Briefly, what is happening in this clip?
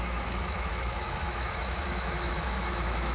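Ford 8240's turbocharged six-cylinder engine working hard under load through a straight-pipe exhaust while pulling a four-furrow plough. It grows louder as the tractor draws near and passes.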